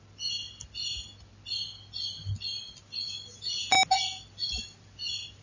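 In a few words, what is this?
bird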